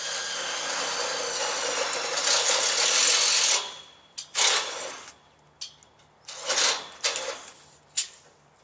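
Metal greenhouse vent shaft scraping as it is pushed through a shaft hanger: a steady metal-on-metal grind for about four seconds that cuts off abruptly, followed by a few short scrapes.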